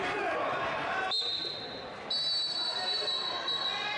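Voices in a gym, then, about a third of the way in, a long, steady, high-pitched tone starts. Just past halfway it steps up in pitch and gets louder, and it holds to the end.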